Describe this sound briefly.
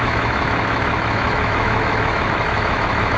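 Caterpillar 3126 diesel engine of a crane truck idling steadily.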